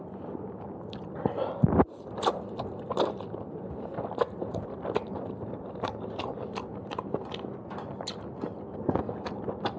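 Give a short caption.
Close-miked chewing of fried udon noodles with scrambled egg: many sharp wet mouth clicks and smacks.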